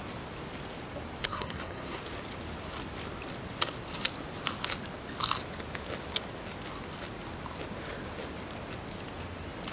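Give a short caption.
Close-miked eating: crisp crunches and chewing of fresh lettuce leaves.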